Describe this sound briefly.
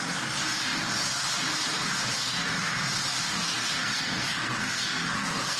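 A loud, steady rushing noise, spread evenly from low to high pitches, with no clear tones or rhythm.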